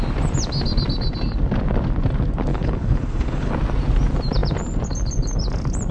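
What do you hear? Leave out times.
Outdoor ambience.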